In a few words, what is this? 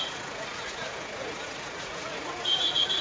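whistle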